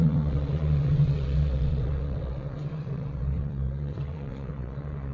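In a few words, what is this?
vehicle engine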